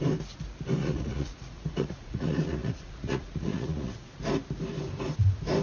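Ballpoint pen drawing on paper, a faint run of short scratching strokes as circles and connecting lines are sketched, with a soft low thump near the end.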